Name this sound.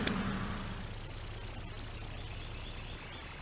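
northern cardinal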